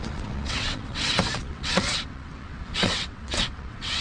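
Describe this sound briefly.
Cordless drill-driver backing out screws, likely with a 7 mm socket.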